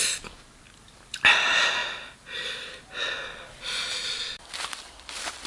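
A man breathing out hard through his open mouth, about five loud airy breaths roughly a second apart, from the burn of very spicy chili food. A few faint clicks near the end.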